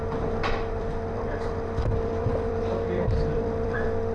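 Steady electrical hum with a few knocks and clicks over it: a loud cluster about half a second in, a sharp click about two seconds in, and a dull thump a little after three seconds.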